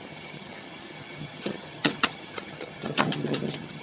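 Footsteps on a grass lawn and knocks from the handheld camera being moved, with a few scattered taps around the middle and a louder cluster of steps and rustling about three seconds in, over a faint steady hiss.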